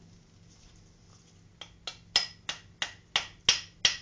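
A mallet tapping a lathe spindle shaft down through the headstock casting to drive the spacer into place: a quiet first two seconds, then about eight sharp knocks at roughly three a second, growing louder.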